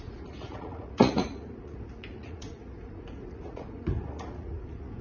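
Kitchen handling sounds: a utensil clicking against a porcelain bowl of beaten egg, a sharp knock about a second in, and a thud about four seconds in as the bowl is set down on the countertop.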